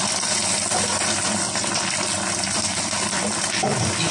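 Chili sauce sizzling steadily in a pan around giant freshwater prawns as they cook, with fine crackling. A short knock about four seconds in.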